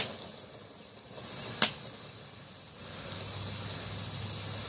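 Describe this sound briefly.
TNT Flashing Fountains ground fireworks spraying sparks with a steady hiss, punctuated by sharp pops and cracks.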